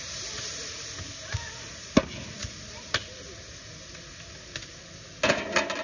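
Rice poured from a metal bowl into a large cauldron of hot oily broth, hissing and sizzling as it goes in, then settling to a lower steady sizzle. A few sharp knocks follow, and there is a brief loud clatter near the end.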